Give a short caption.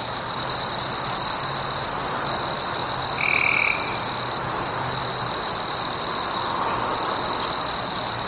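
Night forest ambience: a continuous high-pitched trill of night insects or frogs, breaking off briefly a few times.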